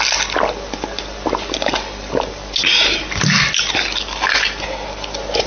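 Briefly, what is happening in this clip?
Close-miked ASMR eating sounds: wet chewing of efo riro and semolina fufu, with many small mouth clicks. Later come sips and swallows from a glass of iced water.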